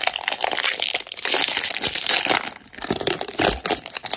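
Silver-foil wrapper of a Topps baseball card jumbo pack crinkling and tearing as it is opened by hand, an irregular crackle with a short pause a little under three seconds in and sharper loud crackles near the end.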